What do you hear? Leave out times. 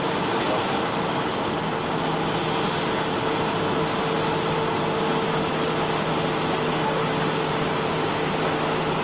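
Steady cabin noise of a Boeing 757 on approach, heard from a window seat beside the wing-mounted jet engine: an even rush of engine and airflow noise with a low hum.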